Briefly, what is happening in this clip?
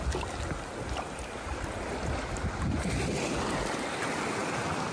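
Small waves washing in over a sandy shore and through the shallows, with wind gusting on the microphone.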